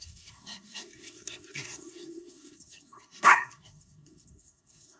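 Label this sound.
dog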